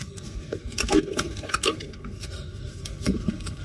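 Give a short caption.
Farrier's hoof knife scraping packed dirt from a horse's hoof and paring the sole, in quick, irregular strokes with sharp clicks.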